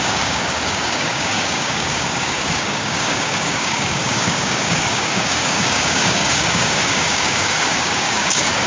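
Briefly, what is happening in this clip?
Steady rushing of water at a bathing spot, with two short sharp clicks.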